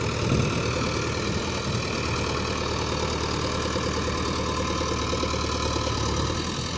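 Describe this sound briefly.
Diesel engine of a JCB 3DX backhoe loader running while it loads soil into a tractor trolley, with a Mahindra tractor's diesel engine idling alongside.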